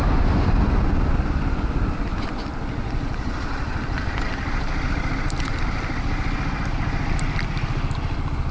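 Honda Forza 350 scooter's single-cylinder engine running steadily at road speed, with wind rushing past.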